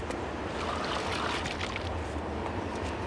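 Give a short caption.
Strong wind blowing steadily, with water poured from a bucket splashing into metal pails in a few bursts.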